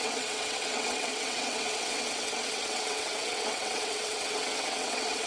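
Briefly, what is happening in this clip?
Electric drill running steadily with a core bit grinding a hole into granite, a constant motor whine over gritty stone grinding.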